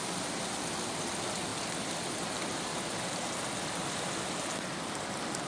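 Hot spring water welling up from under stones and running over rocks in a shallow stream: a steady, even rush of water.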